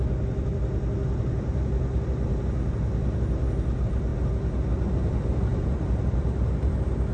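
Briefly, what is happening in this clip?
Semi truck's engine and road noise droning steadily inside the cab while driving, a constant low hum with no change in pitch.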